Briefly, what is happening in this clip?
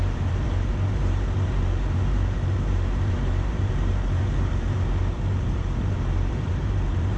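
Steady low rumble of road traffic and running engines, with a constant hum underneath.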